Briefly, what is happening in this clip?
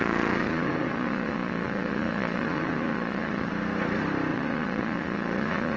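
Gas-engine pressure washer running steadily with a high hiss.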